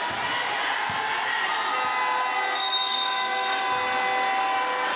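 Basketball game in a gymnasium: steady crowd din with a few thuds of a basketball bouncing on the court. About halfway through, a steady held tone at several pitches joins in and lasts to the end.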